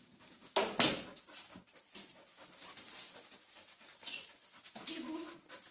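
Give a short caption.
German Shepherd puppy panting.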